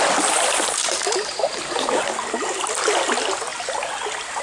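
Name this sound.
stream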